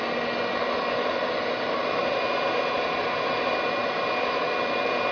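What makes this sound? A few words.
hand mixer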